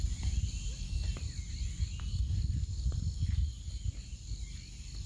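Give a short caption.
A steady, high-pitched chorus of insects trilling, over a louder low rumble that rises and falls, with scattered faint clicks.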